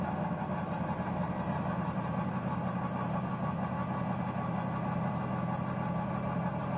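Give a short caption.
Volvo B9TL double-decker bus's 9.4-litre six-cylinder diesel engine running steadily as the bus drives along, heard from inside the bus with road noise.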